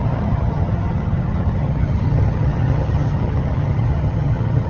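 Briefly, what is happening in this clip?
Car driving slowly, heard from inside the cabin: a steady low rumble of engine and tyres.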